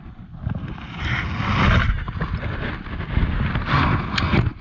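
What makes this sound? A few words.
wind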